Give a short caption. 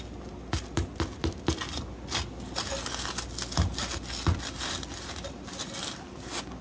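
A string of faint taps and clicks as finished sourdough English muffins are tapped and lifted off a flat skillet; tapped like this, a done muffin sounds hollow inside.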